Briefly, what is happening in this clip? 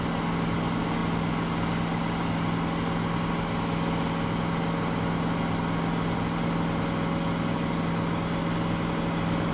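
A large engine running steadily at constant speed, a low, even drone that does not rise or fall.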